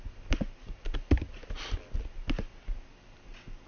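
Computer keyboard and mouse clicks, about seven separate clicks spaced unevenly.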